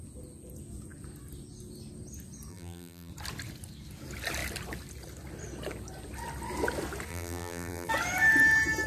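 Pond water splashing and trickling at the surface, the splashes starting about a third of the way in over a low steady background. A short pitched call, the loudest sound, comes near the end.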